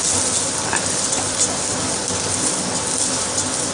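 Rice toasting in hot oil with wilted onions and shallots in a copper pan, sizzling steadily as it is stirred with a wooden spoon. A faint click about a second in.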